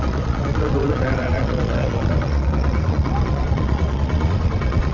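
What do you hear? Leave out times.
People's voices talking over a steady low rumble of vehicle engines.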